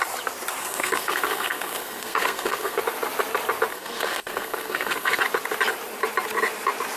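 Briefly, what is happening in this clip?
A mass of honey bees buzzing in a steady hum, with repeated sharp knocks and taps as the bee package is bounced to shake the bees out into the hive.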